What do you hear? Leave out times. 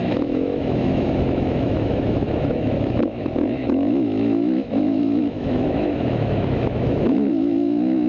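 A 2010 Honda CRF450R's single-cylinder four-stroke engine at race pace, revving hard and easing off again and again, its pitch climbing and dropping repeatedly, heard from the rider's helmet camera.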